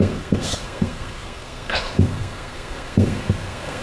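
Marker pen writing on a whiteboard: faint, irregular taps and strokes of the tip against the board.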